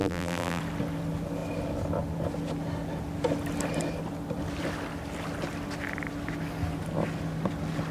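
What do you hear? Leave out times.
Steady low hum of a distant ferry's engines carrying across the water.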